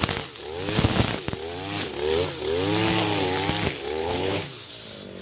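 Backpack brush cutter's small engine revving up and down repeatedly as its spinning nylon trimmer line cuts into grass and brush, with a high whirring and sharp clicks of the line striking stems. About five seconds in it drops back to a steady idle.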